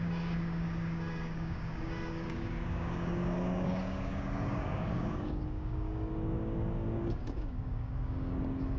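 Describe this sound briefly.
Acura TL SH-AWD's 3.7-litre V6, with a J-pipe and Borla mufflers, heard from inside the cabin under hard acceleration. Its pitch climbs slowly through each gear and drops at the upshifts, over road and wind noise.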